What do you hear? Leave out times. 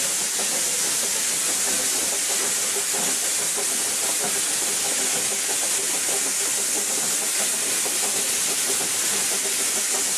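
Narrow-gauge train hauled by Darjeeling Himalayan Railway steam locomotive No. 19 running along the line, heard from an open carriage as a steady, even hissing rush.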